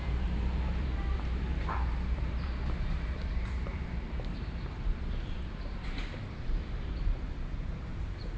永盛公園, 三重區, New Taipei City - In the park
New Taipei City, Taiwan, 4 November 2012